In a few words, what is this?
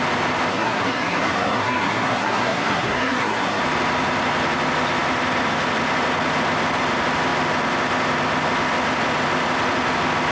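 fire engine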